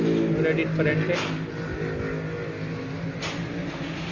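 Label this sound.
motor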